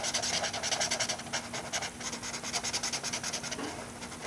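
Felt-tip marker scratching on paper in faint, quick back-and-forth strokes as a flower petal is coloured in.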